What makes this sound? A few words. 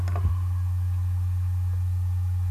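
computer mouse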